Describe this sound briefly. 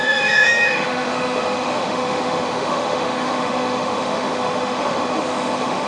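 Local electric train pulling into the platform.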